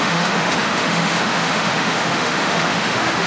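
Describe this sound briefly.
Steady, even hiss with faint scattered high ticks, unchanging throughout.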